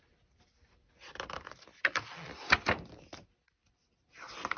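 Pages of a picture book being turned and handled: paper rustling with a couple of sharp snaps, in two bursts with a short pause between.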